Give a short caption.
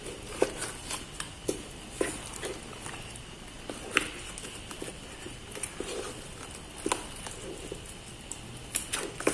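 Wooden spoon stirring a thick meat-and-potato curry in a pot, heard faintly: scattered soft squelches and light taps of the spoon against the pan.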